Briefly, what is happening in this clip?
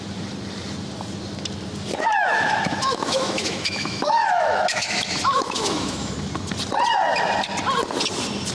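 Tennis rally.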